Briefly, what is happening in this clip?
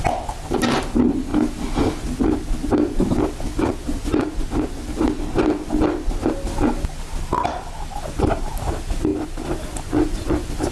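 Close-miked crunching and chewing of dry yellow clay: a steady run of sharp crunches over low, wet chewing thumps.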